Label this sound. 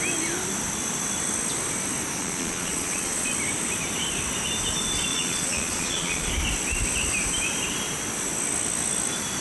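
insects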